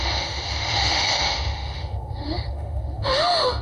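Anime soundtrack played through a tablet's speaker: a rustling hiss of grass being pushed aside, then a short breathy gasp from a girl's voice, its pitch rising and falling, about three and a half seconds in.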